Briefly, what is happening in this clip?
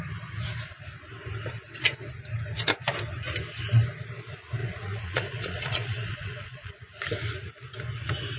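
Scattered light clicks and taps from handling inside a refrigerator's freezer compartment, over a steady low hum.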